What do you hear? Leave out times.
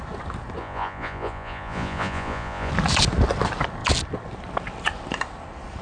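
A person eating up close: quiet chewing and finger-licking with a few sharp lip smacks, after a moment of silence.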